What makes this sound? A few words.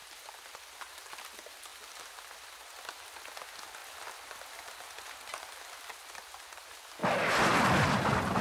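rain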